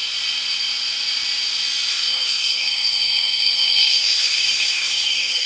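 A 3 hp, 3,500 RPM single-phase induction motor switched on, coming up to speed almost at once and running with a steady high-pitched whine over a faint low hum. The sound cuts off abruptly near the end.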